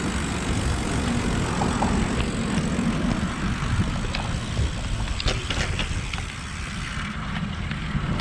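Wind rushing over a GoPro's microphone on a moving road bike, a steady low rumble. A few brief sharp clicks or knocks come in the second half.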